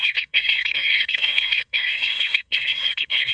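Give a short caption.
Kingfisher nestlings in their burrow making a steady, dense stream of high begging calls.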